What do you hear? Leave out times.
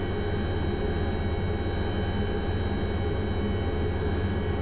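Alouette III helicopter running steadily, its turboshaft engine giving a constant high whine over the deep drone of the rotors.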